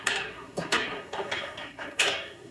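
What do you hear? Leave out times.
Plastic knobs being unscrewed by hand from threaded bolts on a honey extractor's metal frame.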